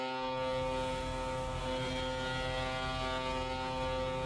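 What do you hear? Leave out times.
The Toronto Blue Jays' 2020 home run horn sounding one long, steady blast.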